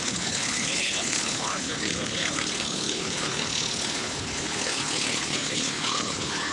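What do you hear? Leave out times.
Steady rush of wind buffeting a phone microphone on a moving motorcycle, over the running of its engine.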